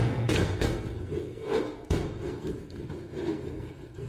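A wooden hand sedan chair, a temple spirit-writing chair, knocking and scraping on a wooden table as it is worked in spirit-writing. There are sharp wooden knocks at the start, twice more within the first second and again about two seconds in, with rubbing in between.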